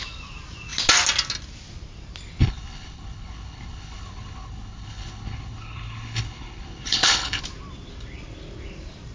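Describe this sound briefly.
JingGong MAC-10 electric airsoft gun firing at a target, in sharp single shots and short bursts spaced irregularly, about a dozen in all.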